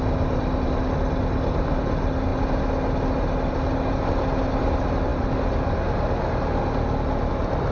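Comco Ikarus C42C microlight's engine idling steadily just after a cold start on choke, heard from inside the cockpit.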